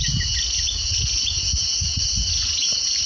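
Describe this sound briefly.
Steady, high-pitched chorus of crickets, many insects calling at several pitches at once without a break. An uneven low rumble comes and goes underneath.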